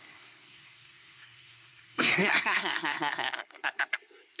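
A cat's sudden loud hissing screech about two seconds in, lasting over a second, followed by a few short sharp sounds.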